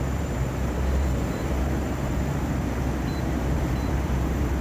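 Sigma VRF air-conditioning outdoor unit running, a steady low hum with an even hiss over it.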